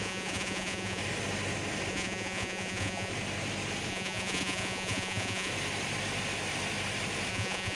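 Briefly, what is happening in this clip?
Boat engine running steadily: a constant low drone under an even hiss of wind and water.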